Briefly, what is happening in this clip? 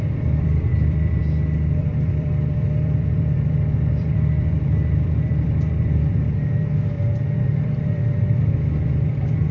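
Claas Axion 850 tractor's six-cylinder diesel engine running steadily under load, pulling a Kuhn Varimaster reversible plough through the soil. It is a continuous deep drone whose note shifts slightly a couple of times.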